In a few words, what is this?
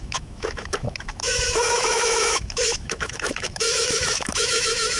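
electric motor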